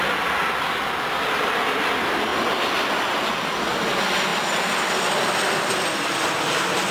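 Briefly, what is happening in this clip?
Boeing 737-800's twin CFM56 turbofan engines on final approach as the jet flies past.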